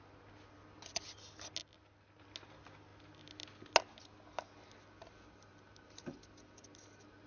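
A kitten scrambling and pouncing on a wooden stool and floorboards: scattered light taps and scuffles, with one sharp knock about three and a half seconds in.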